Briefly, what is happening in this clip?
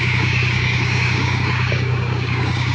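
Engine of a power sprayer running at a steady, even hum, pumping spray liquid through a long hose to a hand spray gun.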